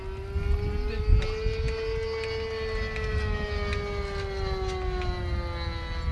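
A radio-controlled model aircraft flying some way off: a steady high-pitched drone that slowly rises a little in pitch and then sinks back over several seconds. There are a few light clicks of hand tools.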